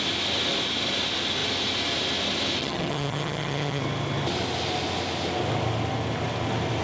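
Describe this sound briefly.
Winery grape-processing machinery running steadily: a low machine hum under a broad hiss of flowing juice and must.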